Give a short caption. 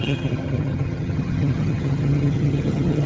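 Steady low rumble of city street traffic, with faint voices in the background.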